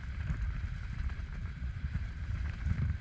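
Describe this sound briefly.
Wind buffeting an action camera's microphone as a snowboard rides down a groomed piste, with the board scraping and hissing over the packed snow.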